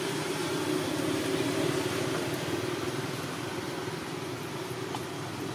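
A steady mechanical hum with a hiss over it, swelling slightly about a second or two in.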